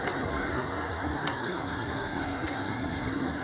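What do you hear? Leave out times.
Steady hum of E-class trams at a stop, one pulling away and another standing at the platform, with road traffic.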